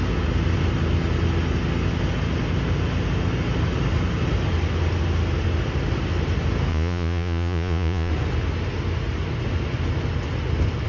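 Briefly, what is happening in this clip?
Air-cooled flat-six of a 1984 Porsche 911 Carrera 3.2 cruising at steady highway speed at about 3,000 rpm in fifth gear territory, heard from inside the cabin as a steady low drone.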